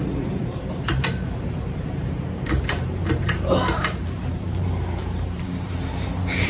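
Hunter Osbourne ceiling fan running with a steady low hum of motor and air. Its pull-chain switch is worked, giving a few sharp clicks about half a second in and a quicker cluster around two and a half seconds in, after which the hum is stronger.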